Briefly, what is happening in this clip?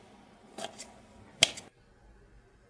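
Kitchen knife cutting a crisp apple on a wooden cutting board: sharp cuts and knocks of the blade on the board, in irregular clusters of quick strokes.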